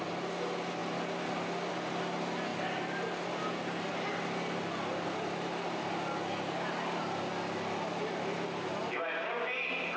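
Tractor engine idling steadily, with a murmur of crowd chatter over it.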